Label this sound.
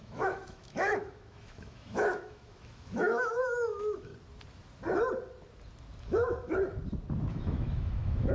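dog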